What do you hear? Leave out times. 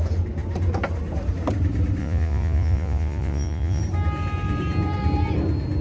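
Busy roadside ambience: a constant low traffic rumble and background voices.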